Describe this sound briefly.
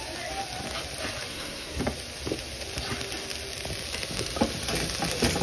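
Chicken pieces and mixed vegetables frying in a pan: a steady sizzle with a few sharp clicks and knocks.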